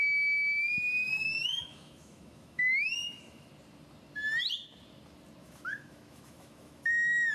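A whistle sounding the flight of a character fired from a cannon: a long held high note that rises at the end, then a few short rising toots, and near the end a long note that slides downward.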